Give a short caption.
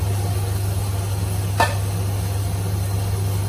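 Water poured from a bowl into a pan of coconut-milk curry, with a few sharp clinks of a metal ladle against the pan, over a steady low hum.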